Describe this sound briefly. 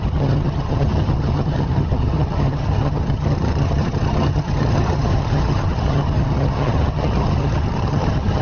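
Wind rumble on a helmet-mounted camera's microphone over a motorcycle engine running at road speed, with surrounding car and truck traffic. Steady and loud, without pauses.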